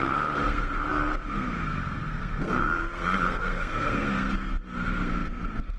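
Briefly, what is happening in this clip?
Honda CRF motocross bike's single-cylinder four-stroke engine being ridden hard, its pitch rising and falling again and again as the throttle opens and closes through the corners and jumps.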